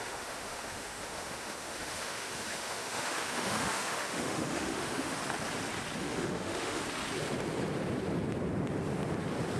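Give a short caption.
Wind rushing over the microphone of a camera carried by a moving skier, mixed with the hiss of skis sliding on packed snow.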